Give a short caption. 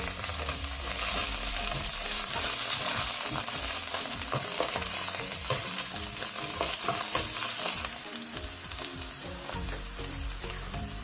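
Sliced dried mushrooms sizzling in hot oil in a nonstick wok, with a steady frying hiss throughout.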